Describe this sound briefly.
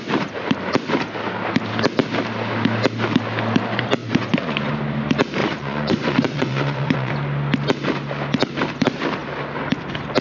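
Consumer firework cake firing a long run of aerial shots without a pause.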